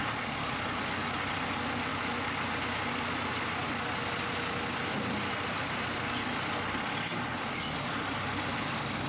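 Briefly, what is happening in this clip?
Tracked rice combine harvester's diesel engine running loud and steady as the machine crawls onto a ferry, with light clanking from its rubber tracks on the steel loading ramps.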